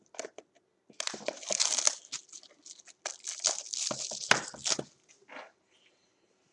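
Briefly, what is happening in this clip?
Plastic shrink-wrap crinkling and tearing as a sealed trading-card hobby box is unwrapped and opened, in several bursts with small clicks and taps of cardboard handling between them.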